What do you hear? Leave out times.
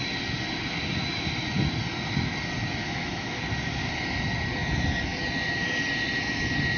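Auxiliary power unit of a Lockheed WP-3D Orion running with a steady high whine, the propeller engines shut down. It grows steadily louder as the microphone approaches the aircraft.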